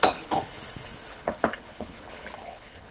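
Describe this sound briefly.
Hot water poured into an aluminium pressure cooker of hot, oily mutton masala, sizzling and hissing as it hits the pan.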